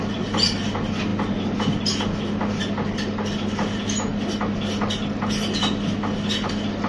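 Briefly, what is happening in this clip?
Young tabby cat making a few short meows while its head is scratched, over a steady low hum.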